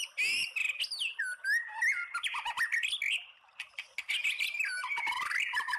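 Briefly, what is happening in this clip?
White-rumped shama singing: a string of loud, varied whistled phrases separated by short pauses.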